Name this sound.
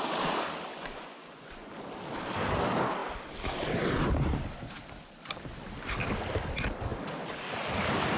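ocean waves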